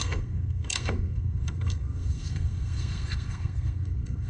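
Hands connecting wiring leads at a tractor battery: scattered small clicks and rattles of wires and terminals being handled and tightened, over a steady low hum.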